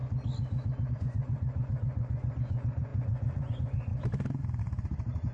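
Royal Enfield Bullet's single-cylinder four-stroke engine running with a rapid, even thumping beat. About three and a half seconds in there is a short rush of noise and the engine's note shifts.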